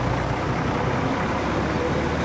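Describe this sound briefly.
Street traffic: the diesel engine of a Routemaster double-decker bus running as it drives close across the junction, its note rising and falling several times, over the steady noise of passing cars and taxis.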